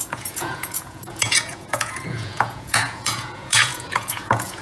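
Metal spoon stirring thick green chutney in a bowl, clinking sharply against the bowl's sides at irregular intervals, with soft scraping between the clinks.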